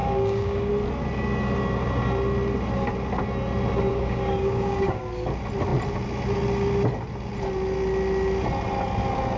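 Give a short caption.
New Holland 170S skid steer's diesel engine running steadily under load while it pushes and lifts snow, with a steady whine over the drone that shifts slightly in pitch.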